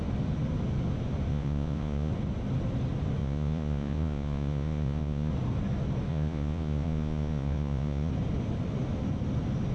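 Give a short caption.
Steady rush of airflow and engine noise inside an Airbus A319's flight deck on final approach, with a faint high whine held throughout.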